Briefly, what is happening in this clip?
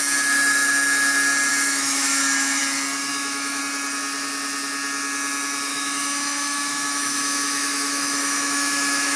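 Radio-controlled MD 500 scale model helicopter running with a steady mechanical whine.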